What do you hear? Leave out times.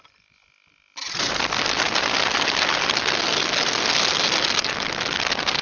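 O.S. AX155 glow engine of a model airplane being started.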